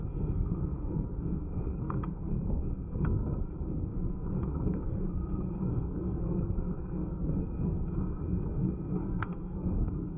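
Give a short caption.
Steady rumble of a road bicycle riding uphill on asphalt, its tyres and drivetrain picked up through a bike-mounted camera, with light wind on the microphone and a few faint clicks.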